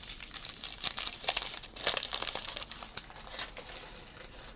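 Wrapping paper on a tiny gift-wrapped package crinkling and rustling in the hands as it is unwrapped, a dense run of irregular crackles.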